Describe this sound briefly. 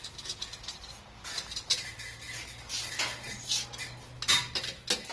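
Metal clinking and clattering of a socket wrench on the steel wheel bolts of an alloy wheel as they are worked in, with several sharper knocks scattered through.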